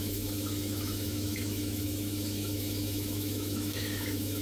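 Steady low hum of aquarium equipment running in the cabinet beneath the tank, over a faint even hiss.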